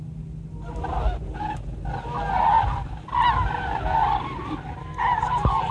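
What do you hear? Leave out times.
Geese honking repeatedly.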